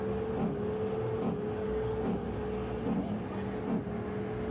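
Loud truck noise, with a steady droning tone held throughout and a low pulse recurring about once a second.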